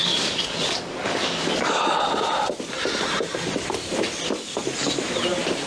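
Footsteps: a run of light, irregular steps, roughly two a second, starting about two and a half seconds in over a faint ambient background.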